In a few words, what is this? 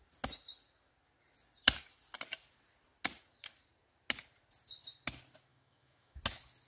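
hoe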